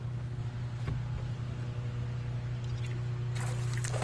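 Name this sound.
trolling motor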